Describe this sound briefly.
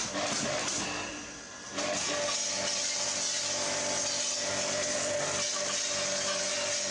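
StarQ W3 electric pressure washer's 1800 W induction motor and pump running steadily with the hiss of the water spray.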